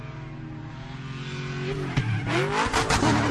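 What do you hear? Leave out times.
Lifted Chevrolet Silverado pickup's engine running with a steady rumble that grows louder.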